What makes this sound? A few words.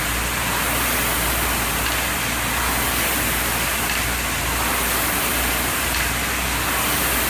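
rowing machine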